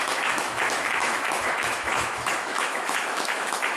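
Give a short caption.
A roomful of people applauding, many hands clapping together.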